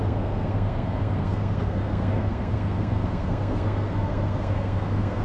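Wall-mounted electric exhaust fan running: a steady low hum under an even rushing noise. A few faint light clicks near the end.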